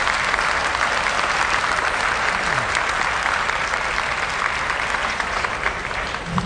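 Audience applauding steadily, many hands clapping at once without a break.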